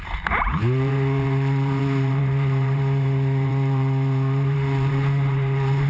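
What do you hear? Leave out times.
Airflow noise over the model glider's nose.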